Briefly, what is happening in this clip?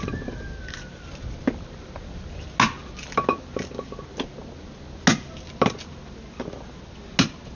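Babaçu nuts being cracked by hand.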